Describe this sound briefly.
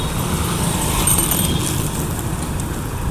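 Street traffic: two-wheelers and a car running past with a steady low engine rumble.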